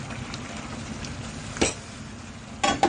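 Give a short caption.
Venison and vegetable stew simmering and bubbling in a frying pan, later stirred with a wooden spatula.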